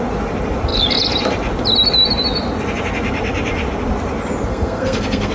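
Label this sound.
bird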